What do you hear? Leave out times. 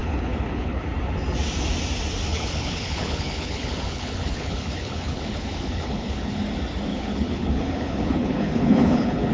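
Interior running noise of a Kyoto Subway Karasuma Line 20 series train: a steady low rumble of the car on the rails.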